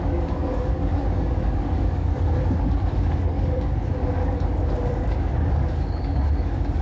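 SEPTA Market-Frankford Line train running along elevated track, heard from inside the car as a steady, loud low rumble of wheels on rail and running gear.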